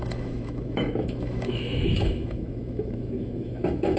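Kitchen handling noises: a sharp knock about a second in, a short scrape around two seconds, and a few clanks near the end as an aluminium pressure-cooker pot is gripped by its handles and shifted on the stove.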